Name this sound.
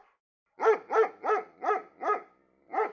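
dog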